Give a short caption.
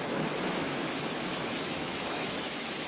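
Heavy rain pouring down steadily during a thunderstorm, with thunder rumbling.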